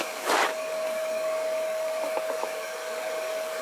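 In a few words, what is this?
bee vacuum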